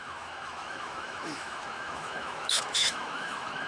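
A siren in fast yelp mode, its pitch rising and falling about four times a second, steady in the background. About three seconds in come two sharp, loud clacks.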